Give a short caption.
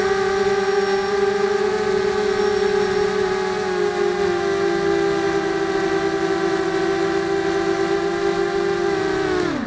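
Small FPV quadcopter's electric motors and propellers whining steadily at an even pitch, heard from its onboard camera.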